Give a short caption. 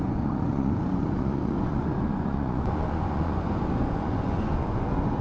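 Yamaha Sniper 150 motorcycle ridden at a steady road speed: its single-cylinder four-stroke engine running under a steady low rumble of wind on the microphone.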